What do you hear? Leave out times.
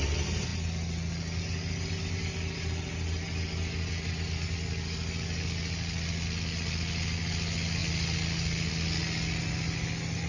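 Toy tractor running steadily with a motor-like drone as it drags its rear grading blade through sand.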